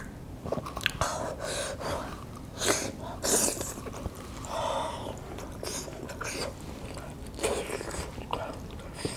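A person chewing pork hock close to the microphone, with irregular soft clicks and mouth noises.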